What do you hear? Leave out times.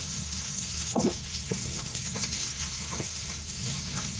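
Food frying in a non-stick frying pan: a steady, faint sizzle, with occasional sharp knocks and scrapes of a spatula against the pan.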